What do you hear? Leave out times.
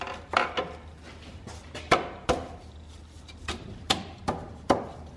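Metal clutch parts clinking and knocking against the flywheel as the clutch and pressure plate are fitted by hand: about a dozen irregular sharp knocks, some with a brief metallic ring.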